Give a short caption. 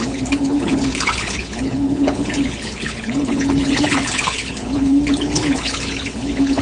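Electrolux LAI17 17 kg top-load washing machine agitating a load of laundry in water.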